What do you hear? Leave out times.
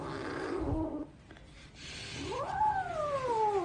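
Calico kitten growling and yowling over its food in four long, rising and falling calls: food-guarding, a warning at a hand reaching for its meal.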